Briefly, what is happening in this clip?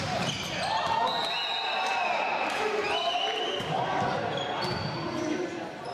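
Volleyball rally in a gym: players and spectators shouting and calling out, with several sharp volleyball hits.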